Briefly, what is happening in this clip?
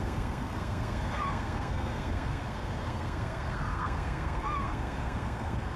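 Birds calling.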